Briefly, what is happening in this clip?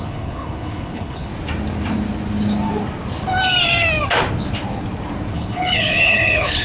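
Kittens meowing again and again.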